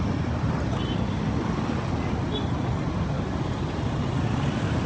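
Steady low rumble of road traffic at a busy city junction.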